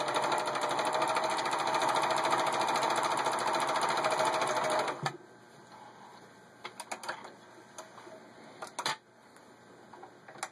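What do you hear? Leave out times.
Pfaff 297-1 sewing machine running steadily, stitching one of its built-in decorative stitch patterns.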